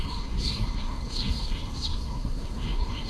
壽卡休憩亭, Daren Township, Taitung County - Bird and Traffic sound
Mountain road, Bird cry, Traffic sound
Binaural recordings, Sony PCM D100+ Soundman OKM II